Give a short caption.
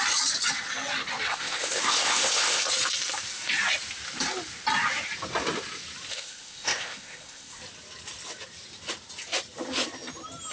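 Macaroni frying in hot oil in a wok.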